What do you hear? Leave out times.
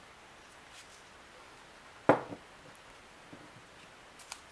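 Hands handling a glass jar wrapped in a paper sleeve: small clicks and light rustles.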